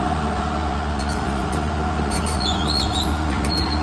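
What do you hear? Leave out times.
Volvo ECR145D excavator's diesel engine running steadily as the machine works its way off a trailer.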